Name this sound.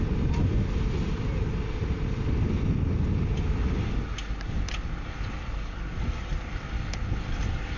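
construction machinery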